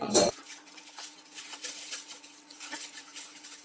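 Aluminium foil crinkling and rustling in quick small crackles as it is folded over and pressed down by hand.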